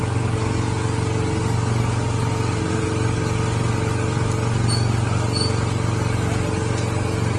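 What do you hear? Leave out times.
Steady mechanical drone with a deep hum and a few steady tones above it, like a running engine or motor.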